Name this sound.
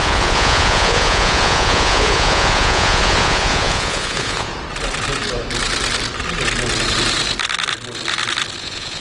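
fountain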